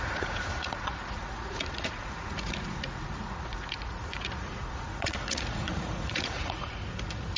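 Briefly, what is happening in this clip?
Fallow deer bucks fighting, their antlers clacking and rattling together in irregular sharp knocks, some in quick clusters.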